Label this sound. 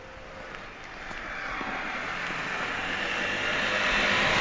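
vehicle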